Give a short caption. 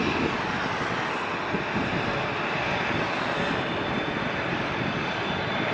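Twin turbofan engines of a Boeing 777 airliner on final approach, a steady jet rumble that grows gradually louder as it descends toward the runway.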